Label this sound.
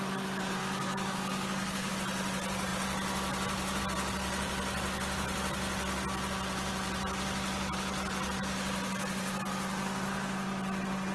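tractor engine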